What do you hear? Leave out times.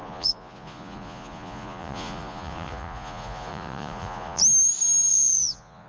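Gundog training whistle blown by the handler.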